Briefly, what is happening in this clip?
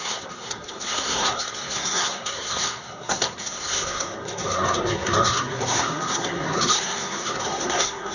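A vehicle engine runs steadily, and a reversing beeper repeats in two stretches. A few sharp metallic clicks come from chain-link fence wire being bent by hand.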